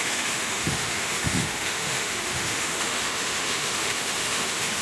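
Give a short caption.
Heavy rain pouring down in a steady hiss, with a few brief low thumps.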